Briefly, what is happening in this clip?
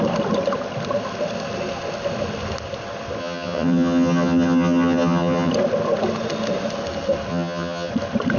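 Scuba diver breathing through a regulator underwater.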